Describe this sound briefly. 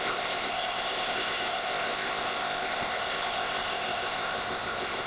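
IMAX 24 V cordless drill running continuously while boring into an MDF board, with a steady motor whine that never stutters or stops. This is the load test of its freshly rebuilt battery pack, and the pack holds up.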